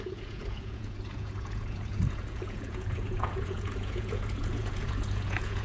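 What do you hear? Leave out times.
Water pouring and trickling, over a steady low hum.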